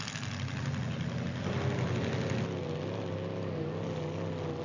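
Lifted four-wheel-drive mud truck's engine working hard as it churns through a deep mud hole. For the first couple of seconds mud and water hiss under the engine; after that a steady engine note carries on, its pitch wavering up and down with the throttle.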